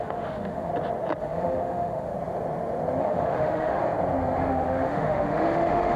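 Mitsubishi L200 pickup's engine running and revving unevenly off-road, growing steadily louder, with a few sharp knocks in the first second and a half.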